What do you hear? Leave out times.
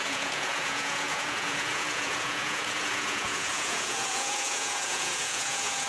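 Model electric trains running on track: the steady whine of their small motors and gears over a fast clicking of wheels on the rails.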